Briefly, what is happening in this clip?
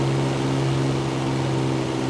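Cessna 206's six-cylinder piston engine and propeller running steadily at approach power, heard inside the cabin.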